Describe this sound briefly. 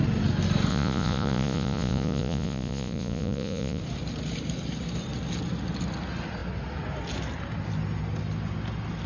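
Street traffic.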